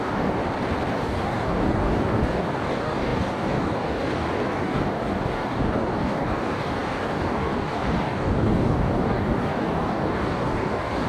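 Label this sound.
wind noise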